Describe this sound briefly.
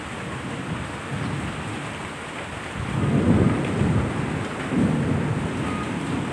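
Steady rain with rolling thunder.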